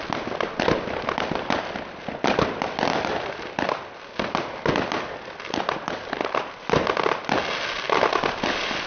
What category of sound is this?
Sound effects > Natural elements and explosions